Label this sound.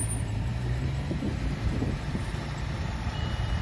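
bulldozer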